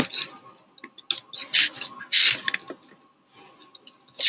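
Separate keystrokes clicking on a computer keyboard, with three short, louder hissing sounds around two seconds in, a little later, and near the end.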